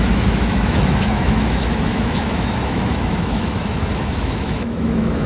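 Road traffic on a wide city street: a steady low rumble of passing vehicles. The sound changes abruptly about four and a half seconds in.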